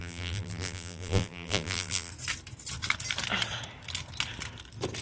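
Keys jangling and clinking as they are handled, with a dull thump about a second in.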